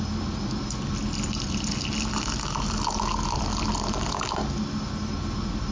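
Water pouring from an electric kettle into a ceramic mug, splashing for about four seconds with a ringing note joining in during the second half, then stopping abruptly.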